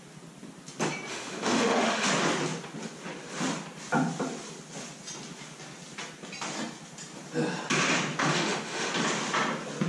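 Scattered knocks and thumps of a plastic box and gear being shoved up into a wooden loft from a ladder, with one sharp, loudest bang a little past seven and a half seconds in.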